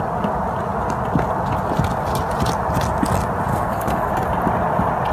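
Horse's hoofbeats on dirt arena footing, an irregular run of soft thuds and clicks, thickest in the middle of the clip, over a steady hiss.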